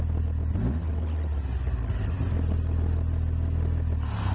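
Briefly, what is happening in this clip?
Mitsubishi Lancer Evolution IX's turbocharged 4G63 inline-four running through a full Megan Racing exhaust with the catalytic converter deleted: a steady idle with four short throttle blips, the last one longest.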